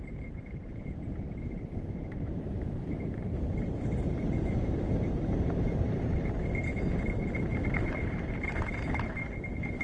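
Mountain bike descending a dirt trail at speed: tyre rumble and wind buffeting on the helmet-mounted camera, with a steady high buzz running through it. About nine and a half seconds in, a short spattering splash as the tyres run through a wet, muddy patch.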